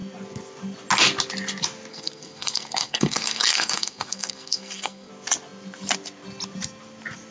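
Crinkling and light clicking of trading-card packaging and cards being handled, with one sharp click about one and a half seconds in and a denser stretch of crinkling in the middle.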